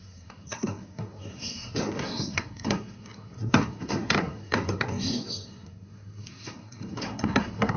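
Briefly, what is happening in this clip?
Irregular clicks, knocks and rustling from hands working the wiring and top panel of an Electrolux tumble dryer during a timer installation.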